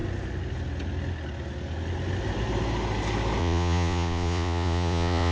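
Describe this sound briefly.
Mahindra Thar CRDe's diesel engine running, a steady low drone that grows gradually louder as the vehicle approaches.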